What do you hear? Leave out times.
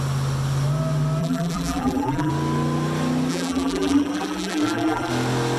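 Callaway-supercharged 6.2-litre V8 of a GMC Yukon Denali making a full-throttle pull on a chassis dyno, on a freshly revised tune.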